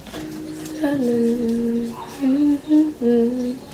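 A woman humming a tune to herself, a faint note first and then four or five held notes that step up and down from about a second in.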